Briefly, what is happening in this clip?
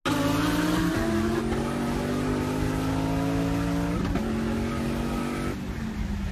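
Twin-turbo Chevrolet Camaro SS V8 heard from inside the cabin, accelerating hard after a brief silence.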